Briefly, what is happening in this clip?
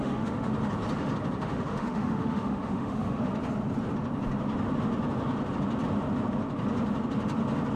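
Hay bale elevator running steadily, its chain conveyor and drive motor giving a continuous mechanical clatter.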